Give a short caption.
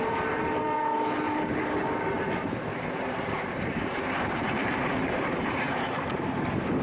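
Twin ALCo WDG-3A diesel locomotives hauling a train, heard from far off as a steady drone.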